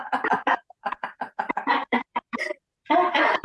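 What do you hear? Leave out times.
Laughter-yoga laughing: deliberate laughter on cue, in rapid rhythmic 'ha-ha' pulses.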